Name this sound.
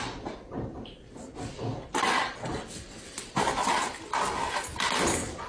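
clatter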